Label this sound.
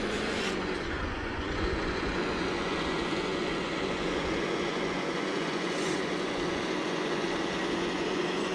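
RC truck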